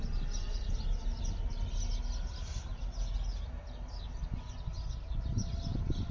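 Birds chirping over the low, fading rumble of a Class 66 diesel freight locomotive running away into the distance.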